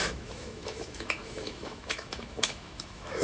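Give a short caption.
Close-miked eating of a strawberry and soft matcha cream cake.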